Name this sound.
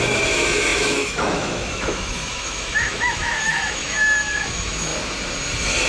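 rooster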